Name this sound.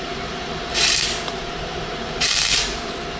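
arc welder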